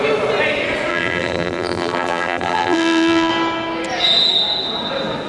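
A gym scoreboard horn sounds once, a steady buzzing tone lasting about a second, roughly two and a half seconds in. It sounds over the ambience of a gymnasium with a basketball bouncing on the hardwood floor. A thin, steady high tone follows near the end.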